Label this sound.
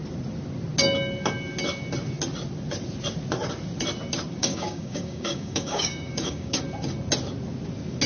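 spatula on pan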